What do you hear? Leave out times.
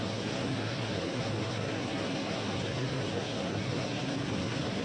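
Steady rushing rattle of river gravel streaming down through an unloading opening in a barge's hold, with a faint steady machine hum underneath.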